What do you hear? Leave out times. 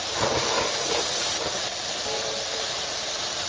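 Lamb chops sizzling on a hot ridged grill pan: a steady, loud hiss.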